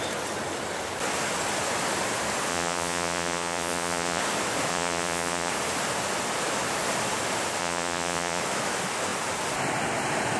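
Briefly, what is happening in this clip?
Steady rush of a creek's white-water rapids running higher than normal.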